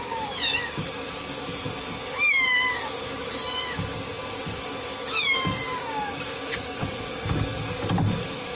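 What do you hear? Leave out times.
Young kittens mewing repeatedly over steady running shower water during a bath.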